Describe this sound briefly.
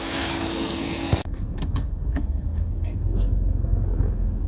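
Steel tire chains clinking and rattling as they are unhooked from a minivan's wheel.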